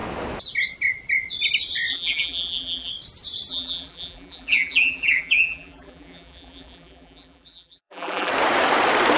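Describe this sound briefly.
Steady rushing of running water.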